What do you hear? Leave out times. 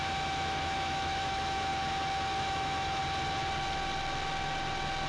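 Loud, steady aircraft engine noise heard inside the cabin: a continuous low drone with a constant high whine over it.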